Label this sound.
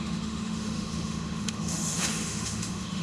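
trolling motor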